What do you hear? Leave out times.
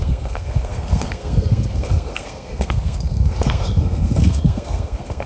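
Horse hooves clip-clopping irregularly on hard ground, over a low rumble that swells a few times.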